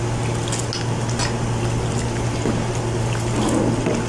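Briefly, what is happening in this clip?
A metal ladle stirring thick, creamy macaroni soup in a stainless steel pot, with soft wet squelches and a few light clinks of ladle on pot, over a steady low hum.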